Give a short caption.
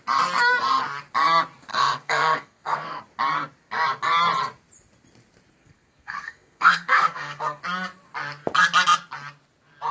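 White Chinese geese honking in loud, rapid runs of calls, broken by a couple of brief pauses.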